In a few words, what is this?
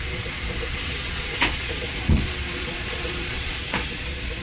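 room noise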